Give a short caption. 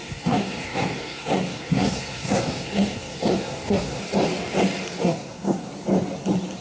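LNER Q6 0-8-0 steam locomotive working hard as it pulls away, its chimney exhaust beating in a steady rhythm over a hiss of steam. The beats quicken and get louder as it gathers speed and draws near.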